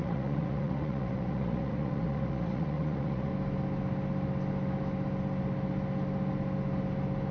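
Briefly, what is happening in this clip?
MAN NG 262 articulated bus running steadily under way.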